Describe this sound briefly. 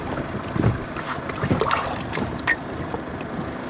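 Small waves slapping and bumping against the rubber hull of a drifting inflatable boat, with wind on the microphone.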